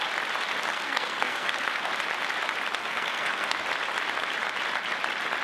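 Audience applauding steadily: a dense clapping of many hands.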